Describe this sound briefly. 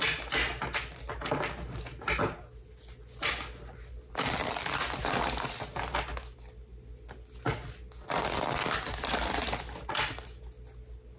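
A deck of tarot or oracle cards being shuffled and handled by hand.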